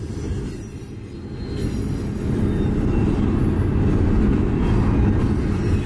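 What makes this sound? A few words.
freight train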